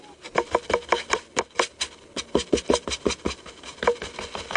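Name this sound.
clicking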